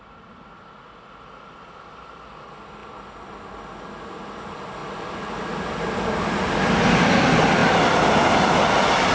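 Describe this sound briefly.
Freight train hauled by a Siemens ES 64 F4 (class 189) electric locomotive passing through a station without stopping.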